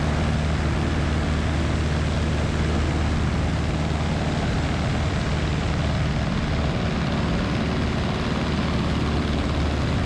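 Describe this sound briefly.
Small propeller airplane's engine and propeller running steadily in flight: a constant low hum under an even rushing noise, unchanging throughout.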